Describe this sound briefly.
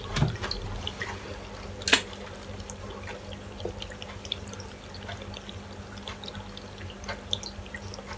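Scattered light clicks and taps from a plastic squeeze bottle and small plastic cups being handled while pouring medium is poured into cups of acrylic paint, with soft drips. A steady low hum runs underneath.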